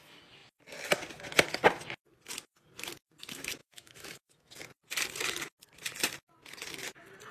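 Plastic snack wrappers crinkling and rustling in irregular bursts as packs are handled and pushed into a clear plastic bin, loudest about one and a half seconds in.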